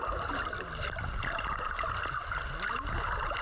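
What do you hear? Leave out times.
Seawater sloshing and gurgling close by, over a steady low rumble.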